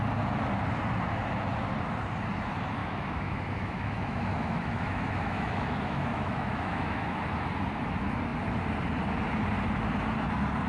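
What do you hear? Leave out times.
Road traffic passing on a multi-lane road.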